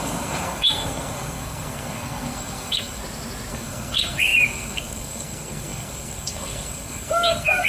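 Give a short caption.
Red-whiskered bulbuls calling in short, sharp chirps, scattered one to three at a time through the stretch.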